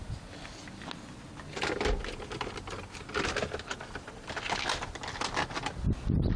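Handling and movement noise inside a car cabin: scattered clicks and rustles, then heavier low bumps and rustling near the end as someone shifts out of the seat to climb out.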